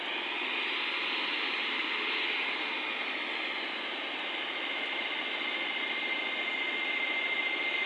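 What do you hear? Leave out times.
SDLG 690F crawler excavator's diesel engine running steadily as the machine tracks down the tilted bed of a self-loader truck.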